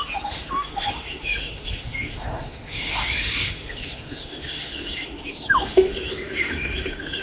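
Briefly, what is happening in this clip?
Several wild birds calling at once.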